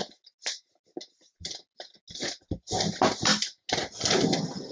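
Brown kraft paper bag crinkling and rustling as it is folded flat and creased with a bone folder: a few short crackles at first, then longer, denser rubbing rustles in the second half.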